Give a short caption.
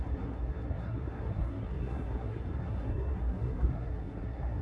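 Car engine and road noise inside a moving car's cabin: a steady low engine drone with tyre noise.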